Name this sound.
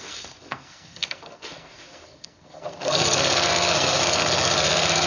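sewing machine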